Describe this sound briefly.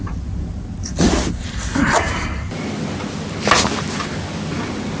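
Neck joints popping during a cervical (neck) adjustment, with the head rotated by hand.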